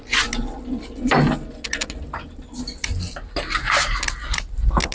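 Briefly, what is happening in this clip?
Long hollow PVC window profile being slid along the metal bed of a double-head cutting saw and set in place, giving scattered plastic knocks, clicks and scrapes, some in quick clusters.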